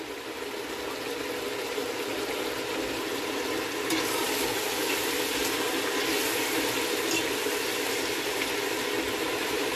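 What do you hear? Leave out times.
Chicken pieces sizzling as they fry in oil in a stainless steel pot. A metal spoon stirs and turns them, scraping and knocking against the pot now and then.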